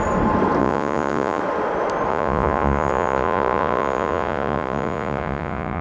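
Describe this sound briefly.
Jet engines of an Airbus A319 at takeoff thrust: a steady, wide rumbling roar that swells and fades as the aircraft rolls and climbs away.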